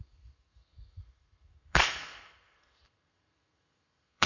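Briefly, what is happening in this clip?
Three shots from a .22 LR rimfire rifle firing CCI standard-velocity ammunition, heard from the target end: the first shot.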